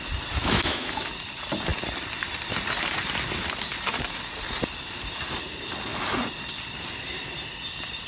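Footsteps crunching and rustling through dry leaf litter on a forest floor, with one sharp snap about a second in, the loudest sound, and scattered lighter crackles after it.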